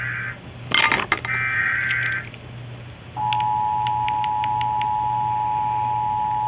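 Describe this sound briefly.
Emergency Alert System alert for a severe thunderstorm watch: three short bursts of SAME header data tones.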